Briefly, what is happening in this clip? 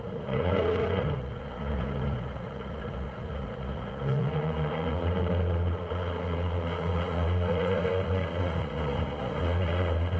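Speedboat engine running under way with a steady low drone.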